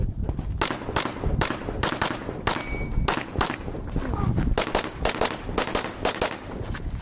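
Handgun shots fired rapidly, mostly in quick pairs (double taps), starting about half a second in: roughly sixteen shots with short pauses between strings as the shooter engages targets through the ports.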